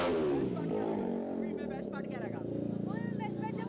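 Voices talking, the speech not made out, over a steady low vehicle engine hum in the street, with a loud burst of sound right at the start.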